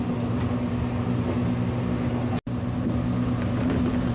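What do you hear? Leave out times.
Electric mill grinding buckwheat, running with a steady low motor hum, with a few light knocks and clinks.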